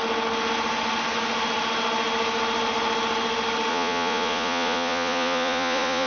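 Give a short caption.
Contra-rotating brushless outrunner motor pair (two 4Max PP 4250-600) spinning three-bladed 13.9-inch Ramoser VarioPROP propellers at high power on a test stand.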